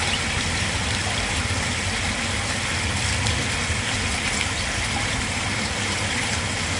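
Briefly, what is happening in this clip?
Steady low background rumble of outdoor ambient noise, with no bird call heard.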